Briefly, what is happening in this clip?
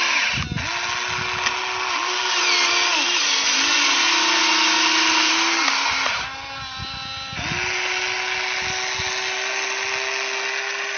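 Small electric motors of a Huina remote-control model excavator whining as it digs, the pitch stepping up and down as the boom, bucket and tracks start and stop.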